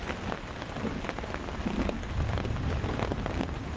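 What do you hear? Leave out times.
Heavy, steady rain falling on a tarp shelter and the surrounding pine forest.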